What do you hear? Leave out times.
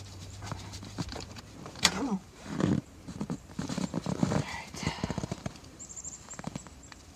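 A dog screaming in several separate bursts of high, voice-like yelping and whining, with a few sharp clicks and knocks in between from a grease gun being worked on a tractor loader's zerk fitting.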